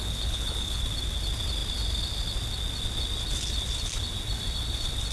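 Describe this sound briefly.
Night insects: one steady, unbroken high-pitched trill.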